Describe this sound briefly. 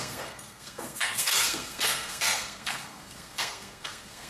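Irregular knocks, clicks and rustles as a wall-mounted mailbox is opened and letters are taken out and handled.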